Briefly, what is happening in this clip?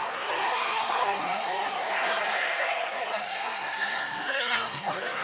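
Volleyball rally in a school gym: the ball being struck, over steady crowd noise and shouts.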